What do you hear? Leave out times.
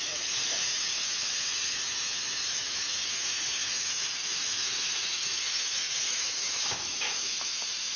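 Plasma arc of a 105 A Hypertherm torch on a CNC plasma table cutting steel, a loud, steady hiss. It drops away and starts again sharply a few times as the arc stops and restarts between cuts.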